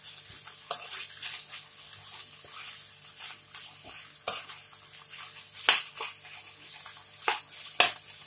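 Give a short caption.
Metal spoon stirring and scraping pork pieces in curry paste around a coated wok, with a handful of sharp, irregular clinks against the pan over a low, steady sizzle of frying.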